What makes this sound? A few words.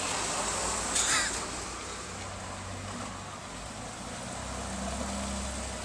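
trike engine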